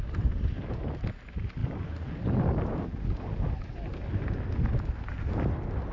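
Mountain bike descending a dirt and gravel trail, heard from a camera on the bike: a steady rumble of tyres and wind on the microphone, with frequent sharp knocks and rattles as the bike runs over rough ground.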